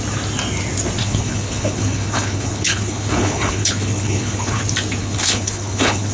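Close-up eating sounds of someone chewing noodles: scattered soft smacks and small mouth clicks, with a sharper crunch just before 5.5 seconds in as a cucumber slice is bitten.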